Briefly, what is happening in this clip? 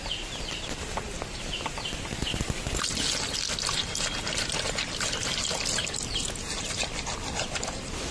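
Hands scrubbing a raw goat head on a stone, the head coated in a wet paste.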